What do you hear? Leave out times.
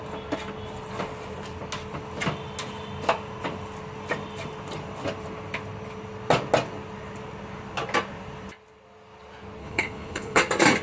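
Wooden spoon stirring a vegetable curry in an aluminium pressure cooker, knocking against the pot now and then over a steady background hum.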